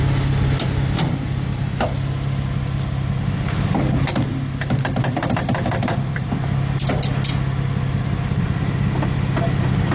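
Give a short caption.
A car engine idling steadily, with a scatter of sharp metal clicks and clanks as jumper-cable clamps are handled and fitted onto the battery terminals for a jump start.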